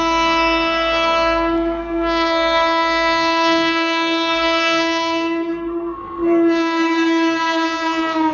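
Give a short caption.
Indian Railways train horn sounding three long blasts.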